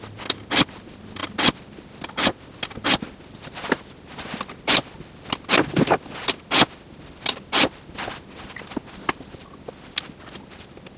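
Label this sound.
pen and ruler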